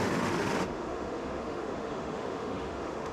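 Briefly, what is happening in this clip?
Water rushing steadily over a low weir, a constant white-water noise.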